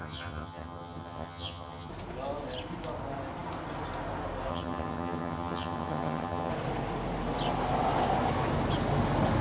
Zerpenschleuse, Zum alten Amt
05.04.2009 12:00 Zerpenschleuse, Durchfahrtsstrasse, Kaffeepause im Gasthof Zum Alten Amt